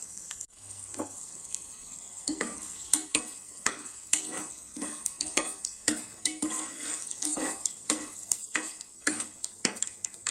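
Tempering seeds and dried red chillies sizzling in hot ghee and oil in a pressure cooker, with a steady hiss. From about two and a half seconds in, a ladle scrapes and knocks against the pot many times as the seeds are stirred.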